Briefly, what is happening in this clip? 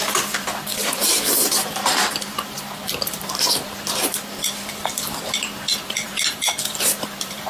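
Chopsticks clicking and scraping against a ceramic noodle bowl in many short, irregular clicks, while a person slurps and chews noodles. A low steady hum runs underneath.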